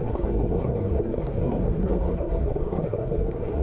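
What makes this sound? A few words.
bicycle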